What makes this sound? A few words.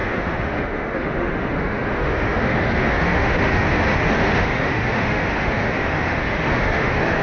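wind noise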